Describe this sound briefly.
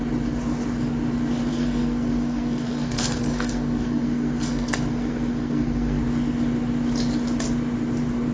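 A lemon being squeezed in a hand-held plastic citrus squeezer.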